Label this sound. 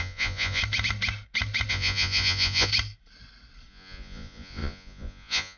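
airsoft gun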